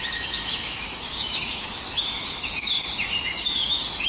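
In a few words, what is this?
birds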